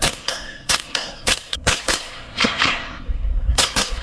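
Suppressed Mk12-style 5.56 rifle firing several shots in irregular succession, some followed by a short metallic ring.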